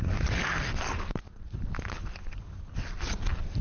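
Rustling and shuffling of parachute harness, lines and canopy fabric as tandem skydivers sort out their gear on the grass. A single sharp click, like a buckle or clip, comes about one and a half seconds in.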